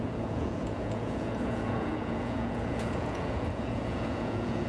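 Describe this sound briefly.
JR East E233 series electric train heard from the cab as it runs slowly along the track: a steady rumble with a constant low hum and a few faint clicks.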